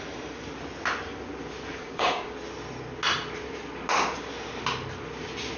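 Hands slapping and pressing pieces of dough into small balls over a bowl of flour: five short, sharp slaps, about one a second.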